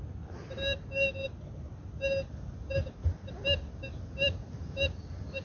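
Minelab Gold Monster metal detector sounding on a target as its coil is swept over a dug hole: a short, pitched beep on each pass, about two a second, some with a slight upward bend.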